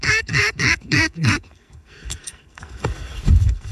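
A duck call blown in a quick, even run of about six quacks, which stops about one and a half seconds in. Faint rustling and a few small clicks follow.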